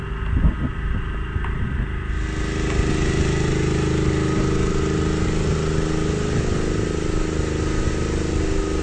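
An engine running steadily, a continuous drone that fills out about two and a half seconds in.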